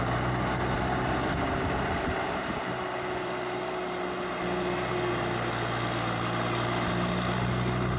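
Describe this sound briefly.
Kubota M6040SU tractor's diesel engine running steadily under load while it drives a rotary cultivator through wet paddy mud.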